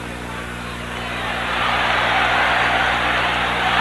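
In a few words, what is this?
crowd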